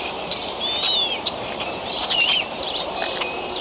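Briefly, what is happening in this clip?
Birds chirping and calling, many short sharp notes and quick warbles one after another, over a steady outdoor background hiss.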